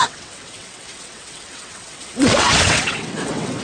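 Rainfall in an anime soundtrack, a fainter hiss after the loud sounds. There is a short sharp sound right at the start, and a loud burst with a falling pitch about two and a half seconds in.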